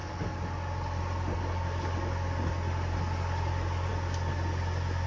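A sailboat's inboard diesel engine running steadily at low speed, a deep even hum.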